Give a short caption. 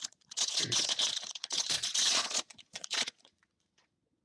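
Foil wrapper of a trading card pack being torn open and crinkled.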